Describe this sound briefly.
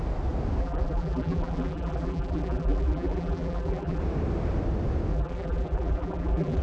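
Steady road noise of a car driving slowly: tyres on the pavement and a low engine rumble.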